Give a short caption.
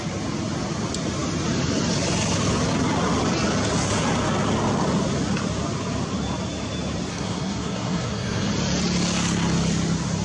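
Steady road-traffic noise, a continuous rush that swells and fades a few times as vehicles pass.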